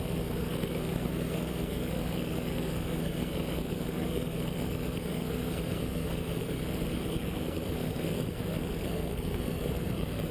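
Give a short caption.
Ultralight trike's engine and propeller running steadily in flight, with heavy wind rush over the open cockpit.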